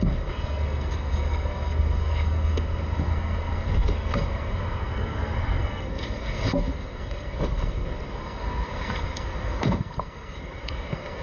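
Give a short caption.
A 6 lb splitting maul striking red oak rounds stood in a tire and splitting them.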